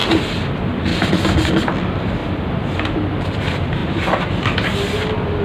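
A sheet of paper rustling and crackling as hands fold and crease it into a paper boat, with short scattered crinkles and taps.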